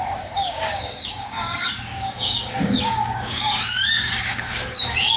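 Several birds singing and chirping together: high sweeping chirps and trills over a lower call repeated again and again, with a quick run of high chirps near the end.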